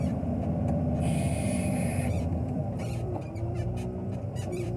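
Wheel loader's diesel engine running with a steady low rumble, easing a little about three seconds in. A short hiss about a second in.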